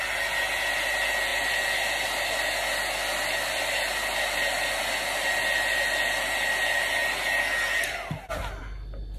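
Hand-held electric hot-air blower switched on and running steadily with a faint high whine, then switched off near the end and winding down.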